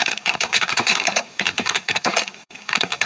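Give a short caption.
Typing on a computer keyboard: quick runs of key clicks, broken by three short pauses.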